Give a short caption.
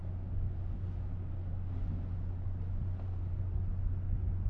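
Wind buffeting the microphone on the deck of a moving cruise ship, over the ship's steady low hum.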